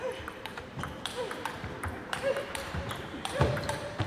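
Table tennis rally: the ball clicking off the bats and the table in a quick, irregular series, with short squeaks of shoes on the sports hall floor in between.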